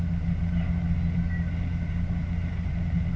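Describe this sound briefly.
Diesel train running steadily at speed, heard from inside the driver's cab: a continuous low engine and running hum with faint scattered ticks.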